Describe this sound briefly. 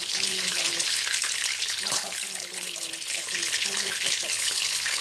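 Bangus (milkfish) steaks sizzling and spattering in hot oil in an uncovered nonstick wok, with sharp clicks of metal tongs against the pan as the pieces are turned.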